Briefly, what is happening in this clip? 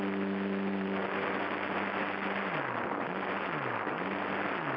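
Wind rushing over the onboard camera of a HobbyZone Super Cub RC plane in flight, with the plane's brushed electric motor and propeller humming underneath.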